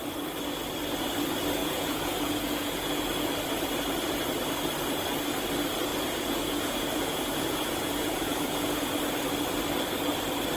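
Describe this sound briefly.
Steady rushing air and hum of spray-painting in a paint booth.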